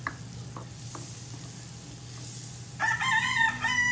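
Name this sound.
rooster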